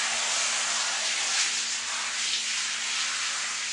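Handheld shower head spraying water onto a wet dog's coat: a steady hiss of running water.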